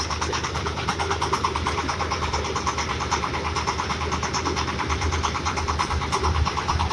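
Single-cylinder diesel engine of a trailer-mounted corn sheller running at a steady speed, with a rapid, even beat.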